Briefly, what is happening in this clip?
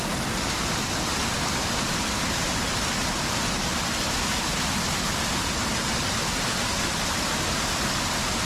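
Loud, steady rush of a mountain stream running high.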